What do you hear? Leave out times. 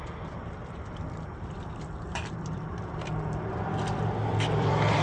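Vehicles passing on the highway over a steady low engine hum.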